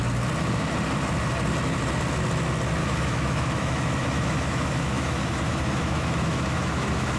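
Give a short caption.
Diesel engines and silage-handling machinery running steadily as a walking-floor trailer unloads silage into a bagging machine, with a skid steer working alongside.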